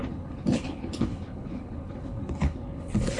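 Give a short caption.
Irregular clicks and short clatters from boxed Zippo lighters being picked up and handled, cases knocking against each other.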